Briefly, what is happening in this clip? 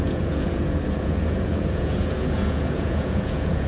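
Car engine idling while stopped, heard inside the cabin as a steady low rumble, with a thin steady whine and a few faint clicks over it.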